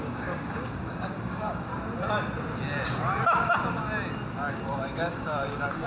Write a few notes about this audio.
Mont Royal ave, Zoom MH-6 and Nw-410 Stereo XY